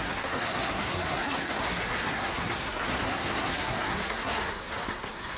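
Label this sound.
hail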